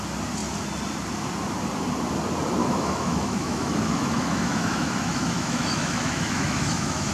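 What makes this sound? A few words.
traffic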